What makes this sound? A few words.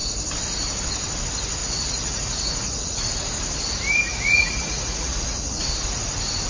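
insects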